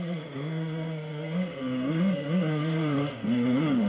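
Off-road dirt bike engines: one idling steadily, then from about two seconds in an engine revving up and down repeatedly and getting louder, as a bike is ridden up a steep dirt climb.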